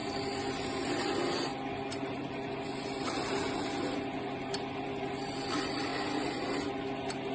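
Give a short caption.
Wood lathe running with a steady motor hum while a turning chisel cuts into the spinning wooden spindle, its scraping and cutting noise swelling and easing several times.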